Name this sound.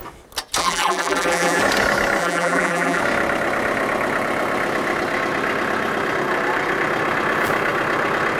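tractor engine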